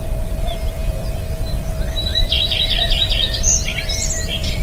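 Birds chirping over a faint steady hum and low rumble, with a quick run of rapid chirps from about halfway in.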